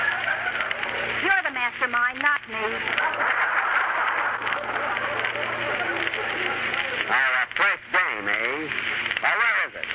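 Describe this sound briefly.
Studio audience laughing and applauding at length, heard on a narrow-band 1930s radio broadcast recording. It is a steady crowd roar with individual laughs rising out of it here and there.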